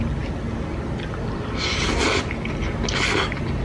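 Close-miked eating sounds: a mouthful of shrimp and tomato linguine being chewed, with small clicks and two short noisy bursts about two and three seconds in.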